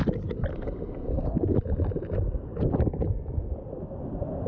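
Low rushing water noise with scattered knocks, swelling louder twice.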